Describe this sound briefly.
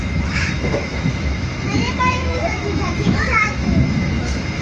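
Steady low rumble of a moving passenger train heard from inside the carriage, with children's voices calling and chattering over it several times.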